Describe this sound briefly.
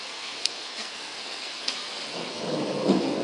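Heavy thunderstorm rain pouring steadily.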